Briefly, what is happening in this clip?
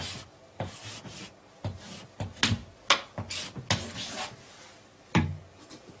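Chalk writing on a blackboard: a run of short scratching and tapping strokes as an equation is chalked up.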